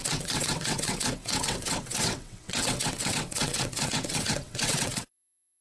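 Typewriter keys being typed in a rapid run of sharp clacks, several a second, with a short break just before halfway. The typing stops abruptly about five seconds in.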